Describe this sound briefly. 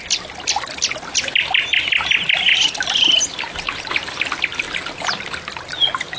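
Woodland birds singing and chirping.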